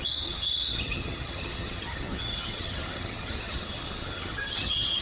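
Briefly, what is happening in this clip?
Birds chirping and calling.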